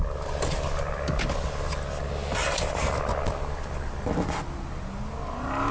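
Steady low hum of a car running, heard from inside the cabin, with several short taps and rustles as a cardboard pizza box and its paper receipt are handled.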